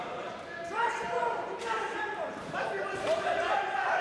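Raised voices of coaches and spectators echoing in a large sports hall, with a few sharp thumps about halfway through.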